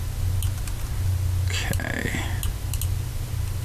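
A handful of sharp computer mouse clicks: one a little after the start and a quick cluster near the end, as files are dragged and dropped. A steady low electrical hum runs underneath.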